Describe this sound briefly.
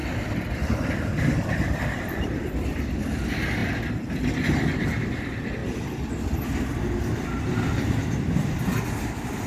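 Intermodal freight train cars rolling past close by at steady speed: a continuous low rumble of steel wheels on rail, with clicks as the wheels cross rail joints.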